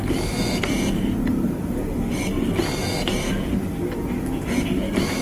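Autofocus motor of a Tamron AF 70-300mm zoom lens, worked through a lens adapter, whirring in three short bursts with small clicks as the lens hunts back and forth for focus.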